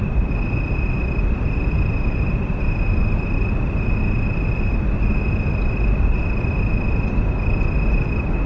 Mediapark, Köln - tree crickets, trains
place revisited, tree crickets have a different pitch tonight
(Sony PCM D50, Primo EM172)